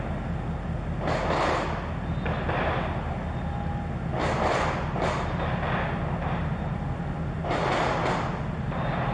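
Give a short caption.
Steady low drone of ship engines from a passing large container ship and its attending harbour tug.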